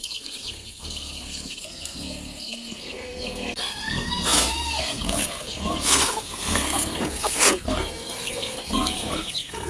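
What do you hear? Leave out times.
A flock of hens with many chicks.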